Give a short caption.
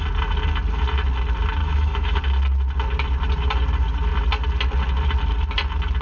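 Off-road vehicle engine running steadily on the trail, over a heavy low rumble.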